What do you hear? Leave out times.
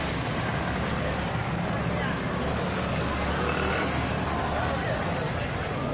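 Busy street sound: a steady low engine hum under the indistinct talk of people nearby.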